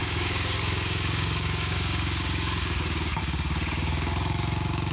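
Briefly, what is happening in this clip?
Classic pushrod motorcycle engine running with a loud, low exhaust beat.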